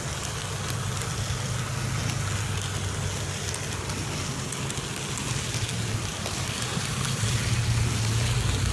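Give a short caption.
HO-scale model train running on its track, the locomotive's small electric motor giving a low, steady hum.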